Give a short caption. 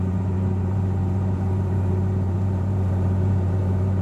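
Komatsu GD505A motor grader's diesel engine running steadily while it grades gravel, a constant low drone.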